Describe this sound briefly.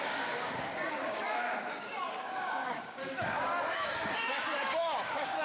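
Indoor basketball game sounds.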